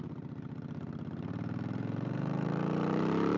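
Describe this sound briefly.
Harley-Davidson Night Rod Special's straight-piped V-twin pulling away and accelerating hard.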